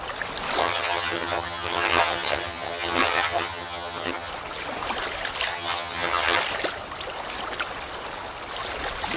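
Water trickling and lapping, with many small irregular splashes and gurgles.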